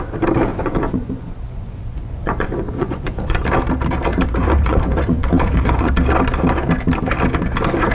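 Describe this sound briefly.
A short length of chain taped to a sash rope rattles and scrapes as it is fed over the pulley and down into the weight pocket of a double-hung window frame: irregular small clicks and jangles.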